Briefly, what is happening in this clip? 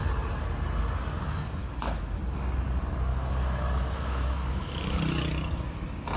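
Heavy truck's diesel engine heard from inside the cab, working up through gear changes on an 18-speed transmission.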